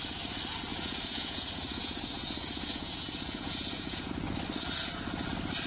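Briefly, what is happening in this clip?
Homemade engine-driven circular saw bench running steadily while its blade rips an acacia log lengthwise.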